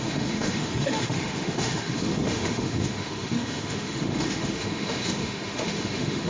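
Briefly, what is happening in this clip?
Indian Railways passenger coach running along the track, heard from the doorway of the moving train: a steady rumble of wheels on rail with irregular clacks as they pass over rail joints.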